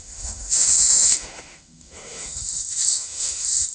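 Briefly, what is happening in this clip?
Dry overgrown grass and foxtails swishing against legs and clothing as someone walks through them, in several separate bursts.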